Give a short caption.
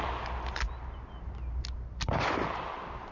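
Ruger MKIV 22/45 Lite .22 LR pistol with a Dead Air Mask suppressor, firing subsonic ammunition.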